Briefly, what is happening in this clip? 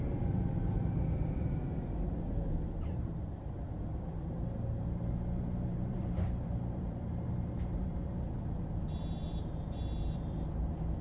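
MAN Lion's City G articulated bus (NG363, diesel) with a ZF EcoLife automatic gearbox, running under way: a heavy engine rumble with a drivetrain whine that rises and falls in pitch as the bus speeds up and slows down.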